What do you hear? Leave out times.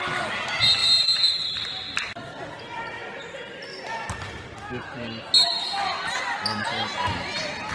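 Basketball being dribbled and bouncing on a hardwood gym floor, with short high squeaks several times, typical of sneakers on the court. Voices of players and spectators echo in the large hall.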